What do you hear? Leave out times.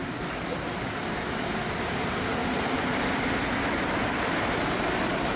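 Montreal Metro MR-73 rubber-tyred train running beside the platform.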